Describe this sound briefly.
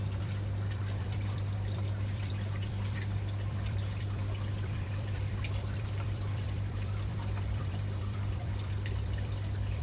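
Aquarium equipment running: a steady low hum with water trickling and splashing continuously.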